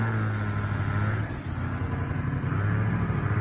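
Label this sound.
snowmobile engine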